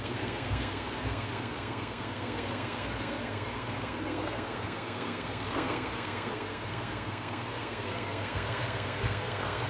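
Hot oil in a kadai sizzling and bubbling steadily as murukku (jantikalu) dough is pressed into it and deep-fries.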